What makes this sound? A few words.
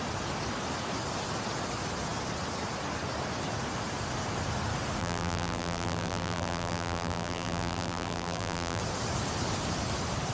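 wind and rain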